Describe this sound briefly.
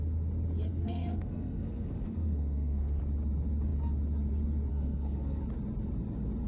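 A car driving, heard from inside the cabin.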